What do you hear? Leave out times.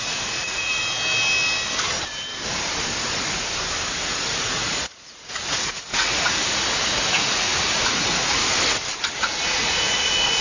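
CNC milling machine cutting with flood coolant.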